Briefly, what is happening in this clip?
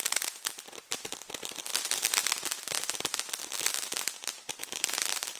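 Nico Kanonenrohr ground firework burning.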